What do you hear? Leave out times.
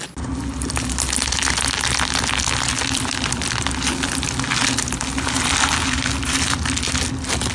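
Hands squeezing and kneading slime, making crinkling, crackling clicks.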